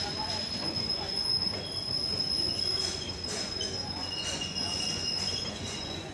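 Passenger train coaches rolling past on steel rails, the wheels giving a steady high-pitched squeal that fades near the end over the low rumble of the running train. A second, lower squeal sounds briefly about four and a half seconds in.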